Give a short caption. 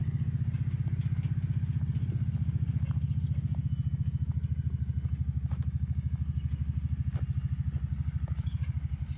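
Quad (ATV) engine running steadily with a rapid even pulse, under scattered light knocks and rattles.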